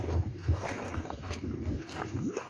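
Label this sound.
water splashing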